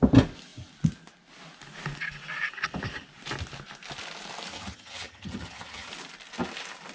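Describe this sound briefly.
Crinkling and rustling of insulation being handled and wrapped around a metal dryer vent.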